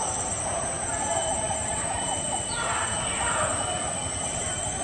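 Insects trilling steadily in a high, pulsing drone. Faint wavering calls sound in the first half.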